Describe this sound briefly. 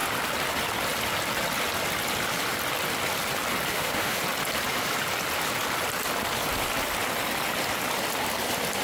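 Steady rain with muddy runoff water running down a dirt channel.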